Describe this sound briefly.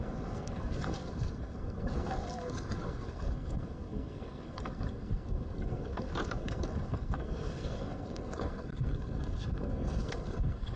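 Wind buffeting the microphone and water sloshing against the side of a small fishing boat on choppy water.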